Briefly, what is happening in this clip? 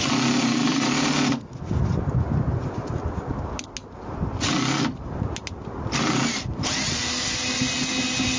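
Cordless drill/driver backing out the Torx bolts of a car's rear door latch.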